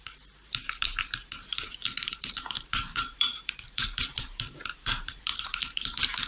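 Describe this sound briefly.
Metal spoon clicking and scraping against a glass bowl as a thick cream-and-powder paste is stirred.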